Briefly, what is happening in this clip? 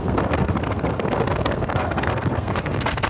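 Wind buffeting the microphone hard while riding at speed, over the running of motorcycle engines.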